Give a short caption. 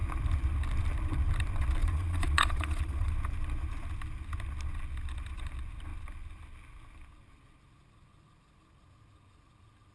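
Car driving on loose gravel: engine and tyre rumble with wind on the body-mounted microphone and a few sharp ticks of stones.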